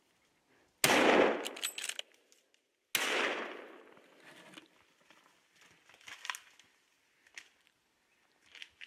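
Two rifle shots about two seconds apart, each followed by a long echo that dies away. A few faint clicks follow.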